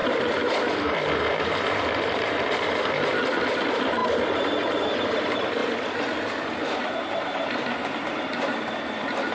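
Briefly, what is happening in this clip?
Picaso 3D Builder FDM printer printing: its stepper motors whine in quick, shifting tones as the print head moves, at times with a high tone that wavers up and down. A few sharp clicks stand out.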